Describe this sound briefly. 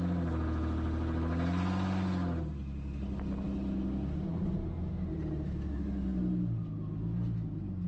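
Nissan Xterra race truck's engine heard from inside its open, caged cab, its pitch climbing and dropping over and over as the truck accelerates and eases off.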